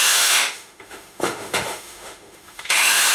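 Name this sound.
drill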